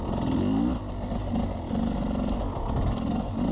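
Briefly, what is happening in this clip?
Off-road motorcycle engine revving up and down under load while being ridden over dirt trails, its pitch rising and falling repeatedly with the throttle and gear changes.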